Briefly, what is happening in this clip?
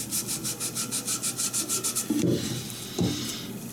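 Damp cloth rubbing over the chalk-painted surface of a watering can, washing off a water-based inkjet image transfer. The rubbing is steady and soft, with a few short louder knocks.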